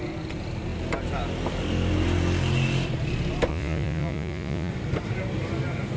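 Motor vehicle engine running close by, loudest about two to three seconds in. Over it come a few sharp knocks of a knife against a wooden chopping block.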